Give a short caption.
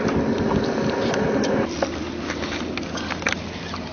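A boat motor running steadily, with a few light clicks from fishing tackle.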